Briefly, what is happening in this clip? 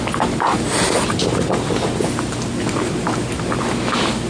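Boston terrier chewing a pig ear, an irregular run of gnawing crunches and teeth clicks.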